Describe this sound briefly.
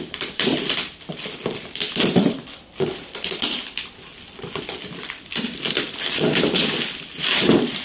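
Gold metallic foil gift wrap being torn open and crinkled by hand, in irregular crackling rips.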